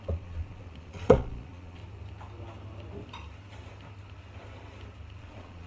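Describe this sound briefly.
A few clanks and knocks as a disposable aluminium baking tray is handled onto the metal rack of a toaster oven with its door open.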